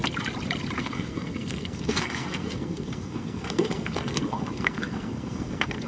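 Water trickling and splashing lightly as a man moves and ducks under in shallow river water. Scattered small drips and splashes, with a slightly fuller splash about two seconds in, over a low steady background rumble.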